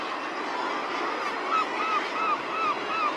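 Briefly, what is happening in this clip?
Steady din of a seabird colony of guillemots and razorbills.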